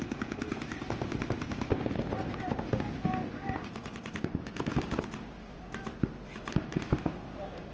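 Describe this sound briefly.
Paintball markers firing rapid strings of shots, many guns overlapping into a dense crackle.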